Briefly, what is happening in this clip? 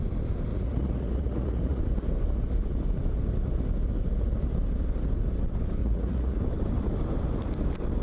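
Honda NC750X motorcycle cruising at steady speed, its engine drone blended with heavy wind rush on the helmet-mounted microphone.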